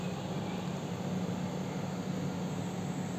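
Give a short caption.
Outdoor unit of a newly installed Mitsubishi Heavy Industries 2.2-ton split air conditioner running: a steady low hum from the compressor and condenser fan.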